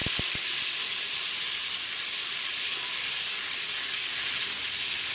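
Ginger-garlic paste frying in hot oil in an aluminium pressure cooker while stirred with a wooden spoon: a steady sizzling hiss, with a few soft thumps just after the start.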